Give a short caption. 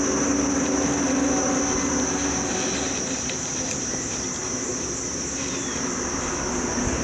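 Steady, high-pitched insect drone running throughout.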